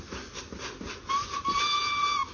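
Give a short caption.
Steam locomotive chuffing in a steady rhythm with a hiss of steam.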